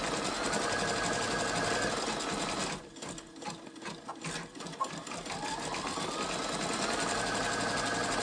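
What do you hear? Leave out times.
Brother Innovis 2800D embroidery machine stitching out a design at a steady rapid rate.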